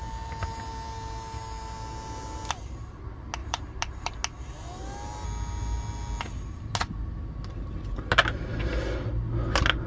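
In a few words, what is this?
bubble machine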